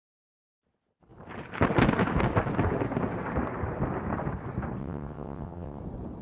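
A thunderclap: a sudden crackling crash about one and a half seconds in, then a long rumble that slowly fades away.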